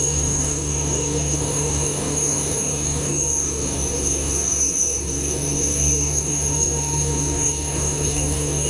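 Fishing boat's engine running steadily under way: a loud, even drone with a thin high whine above it.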